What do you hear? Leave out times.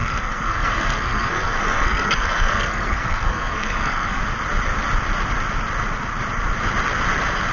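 Steady wind and road noise with engine rumble, picked up by an action camera riding on a moving vehicle in traffic.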